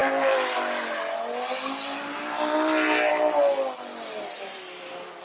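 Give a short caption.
Tuned Audi RS3's turbocharged five-cylinder engine, breathing through an RCP turbo-back exhaust, revving up and down over and over while the car spins donuts in snow.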